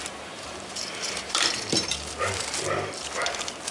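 A screwdriver prying copper windings out of the steel stator of a refrigerator compressor's electric motor, with a sharp metallic click about one and a half seconds in, then scraping and rustling of the torn wire.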